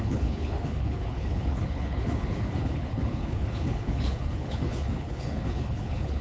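Steady low rumble of a moving vehicle heard from inside it, with a few faint clicks.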